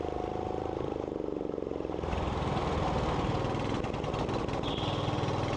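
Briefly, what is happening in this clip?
Go-kart engine heard from the driver's seat, running hard and rising and falling in pitch as the kart accelerates out of corners and lifts into them, with a few brief high squeals.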